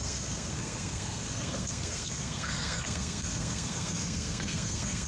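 Small open campfire crackling faintly, with light wooden clicks of green sticks being laid across a grill frame over it, all under a steady low rumble.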